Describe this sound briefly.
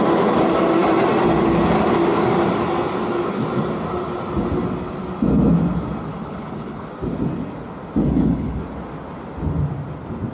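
Electric passenger train running through the station.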